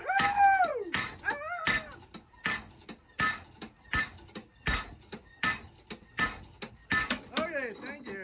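A foot-operated treadle hammer's sledgehammer head striking its steel anvil plate about ten times in a steady rhythm, roughly one blow every three-quarters of a second, each a sharp metallic clank, stopping about six and a half seconds in. A few drawn-out tones that rise and fall come between the blows near the start and just after the last one.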